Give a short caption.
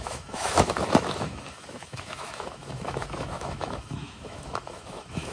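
Black plastic mulch film crinkling while a hand trowel scrapes and digs soil out of a planting hole, in scattered scrapes and taps.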